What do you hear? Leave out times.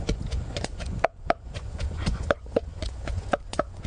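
A wooden pestle pounding in a wooden mortar.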